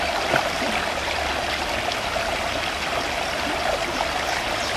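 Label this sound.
brook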